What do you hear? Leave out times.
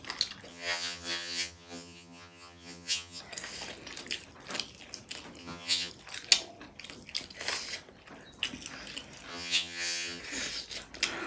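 A person chewing and biting food, with irregular light clicks and crunches.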